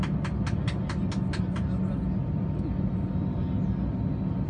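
Steady low hum of an Airbus A320's cabin, with a faint whine above it, as the aircraft moves slowly off the gate. For about the first two seconds a run of sharp ticks sounds over it, about four or five a second.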